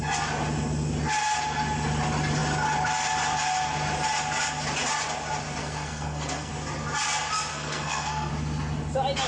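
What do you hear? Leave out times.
Steady low machine hum, with indistinct voices and a few short knocks.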